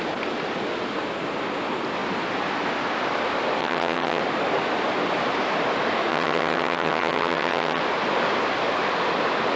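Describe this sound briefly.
Steady rushing of river water running over a weir and rapids.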